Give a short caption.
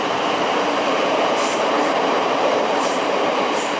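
Bombardier Electrostar Class 377 electric train pulling away and accelerating past. Its electric traction motors whine, with tones that slowly rise in pitch as it picks up speed, over the steady noise of wheels on the rails.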